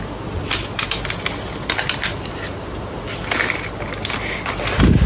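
Plastic blind-bag packet crinkling and rustling as it is torn open and emptied, with small clicks of plastic toy bricks being handled. A dull thump about four and a half seconds in.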